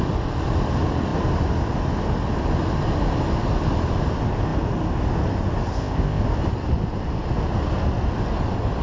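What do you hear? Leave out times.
Motorcycle riding at road speed: heavy wind rush over the microphone, with the engine running underneath.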